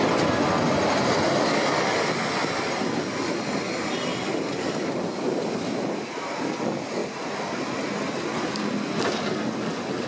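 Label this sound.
tram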